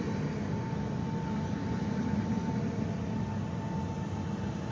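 Electric multiple unit moving slowly alongside the platform: a steady hum and whine from its electric drive over a rumble of running gear.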